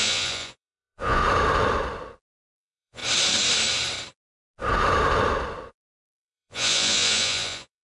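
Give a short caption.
A person breathing in a slow, even rhythm, alternating in-breaths and out-breaths to show the breathing pattern for the exercise.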